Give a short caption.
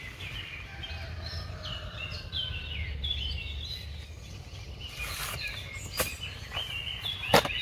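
Forest birds singing faintly, a stream of short high chirps and trills.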